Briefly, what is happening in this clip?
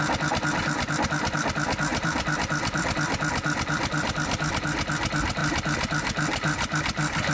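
Antique Cushman Cub throttle-governed one-cylinder four-stroke stationary engine running steadily on almost pure 91% rubbing alcohol, a rapid even beat of firing strokes.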